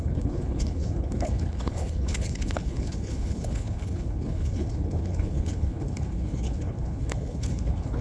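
Steady low rumble of a handheld phone microphone carried along on a dog walk, with small scattered clicks and jingles from the metal leash clip and harness hardware.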